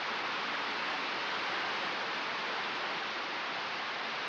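Water of the Trevi Fountain cascading in a steady rush.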